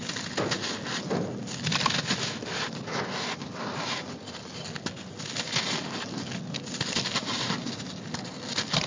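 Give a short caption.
Soft, sandy cement blocks crumbled by hand: gritty crunching as they break apart, with crumbs and powder pouring onto a pile of grit.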